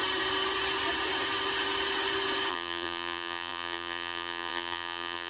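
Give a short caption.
Cheap countertop blender starting up and running on a thick frozen-fruit smoothie: a steady motor hum with a high whine.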